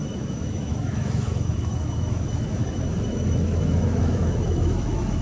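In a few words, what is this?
traffic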